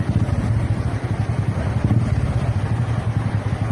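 A small engine, likely a motorcycle, running steadily at idle with an even low hum. A constant rushing hiss from rain and running floodwater lies underneath.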